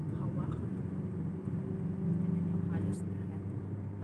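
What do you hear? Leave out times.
Steady low drone of a car's engine and tyres heard from inside the cabin while driving along a highway.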